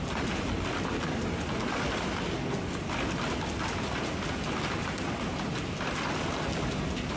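Used plastic PET bottles spilling out of a bottle pre-washer and tumbling onto a pile, a dense crackling clatter that swells and eases every second or so over the steady noise of the machine running.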